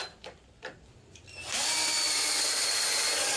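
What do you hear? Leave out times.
Cordless drill working into the pine posts of a bunk-bed frame: a few short trigger pulls.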